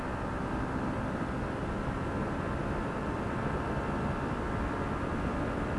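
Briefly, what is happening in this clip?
Yamaha MT-15's single-cylinder engine pulling steadily in fifth gear at highway speed, gradually growing louder as the bike gains speed, under a heavy rush of wind.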